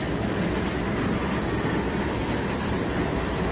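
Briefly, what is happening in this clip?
Sulzer 6RTA62 six-cylinder two-stroke marine diesel main engine running at full speed: a loud, steady mechanical din with no let-up.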